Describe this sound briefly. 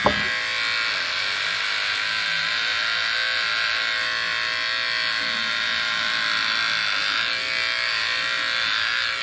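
Corded electric hair clippers buzzing continuously while cutting hair.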